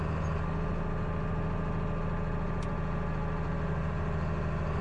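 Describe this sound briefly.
Farm tractor's diesel engine running steadily, heard from inside the cab.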